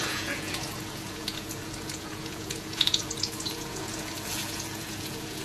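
Vegetable kofta deep-frying in hot oil in a kadhai: a steady sizzle with fine crackling. A few light clicks of a metal spatula against the pan come about halfway through.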